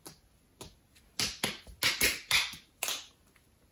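A person's hands making a quick, uneven series of about ten sharp snaps and claps.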